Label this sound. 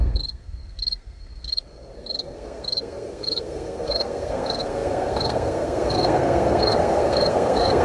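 cricket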